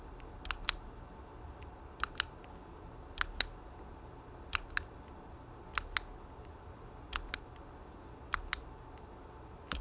Sound effects > Objects / House appliances
MECHClik-Blue Snowball Microphone, CU Light Switch, Button Nicholas Judy TDC
A light switch button click.